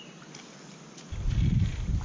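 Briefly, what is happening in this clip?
Plastic fishing kayak's hull scraping and knocking over a shallow rocky creek bed.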